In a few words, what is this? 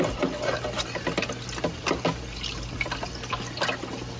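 water splashing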